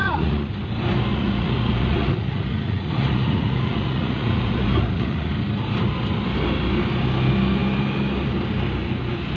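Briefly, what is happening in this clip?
Motorcycle engine of a motorcycle-and-sidecar tricycle running while under way, its pitch stepping up and down with throttle and gear changes, heard from inside the sidecar.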